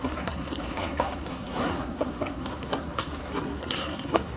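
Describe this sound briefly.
Close-up chewing and crunching of crispy fried chicken, with many short crisp crackles as the batter breaks, and wet chewing sounds between them.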